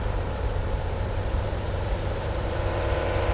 Utena, Lithuania - reeds and motor
whispers amongst the reeds and the distant roar of motor
19 November 2014